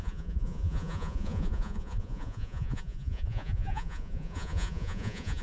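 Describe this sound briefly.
Riding a double chairlift: a steady low rumble of wind on the microphone and the moving lift, with faint clicking.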